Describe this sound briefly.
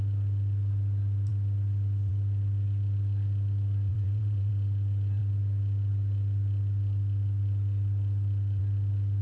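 Loud, steady electrical hum.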